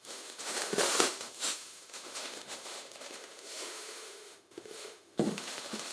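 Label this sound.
plastic bag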